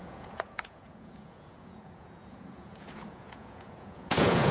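A few light clicks and knocks of handling, then, near the end, a single very loud boom from a Mossberg 930 12-gauge semi-automatic shotgun firing birdshot at a thrown binary-explosive target, the shot and the target's detonation heard together as one blast that echoes away slowly.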